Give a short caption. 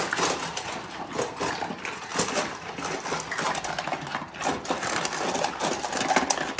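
Busy clattering and scrabbling of several dogs rushing to their food bowls across a hard floor.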